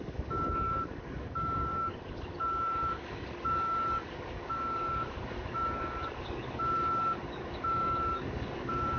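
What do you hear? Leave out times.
Articulated transit bus reversing.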